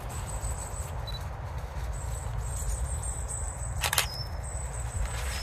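Outdoor woodland ambience: a high, thin, steady trill that comes and goes over a low rumble. There is one sharp click or snap about four seconds in, and a few short faint chirps after it.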